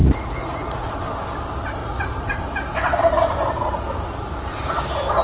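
Wild turkey tom gobbling twice, each gobble a quick falling rattle, about two seconds apart. Just before, a short stretch of truck-cab rumble cuts off abruptly at the start.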